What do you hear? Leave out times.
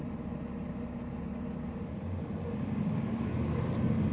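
Cummins ISL9 straight-six diesel engine of a NABI 40-foot transit bus, heard from on board while the bus is driven.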